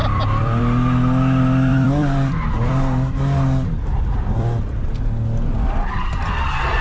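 BMW E30 drift car's engine heard from inside the cabin, revving hard with its pitch swelling and dipping, while the tyres squeal as the car slides. The squeal is strongest near the end.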